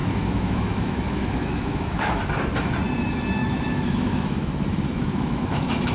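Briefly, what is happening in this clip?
Komatsu tracked hydraulic excavator's diesel engine running steadily as it digs out a road.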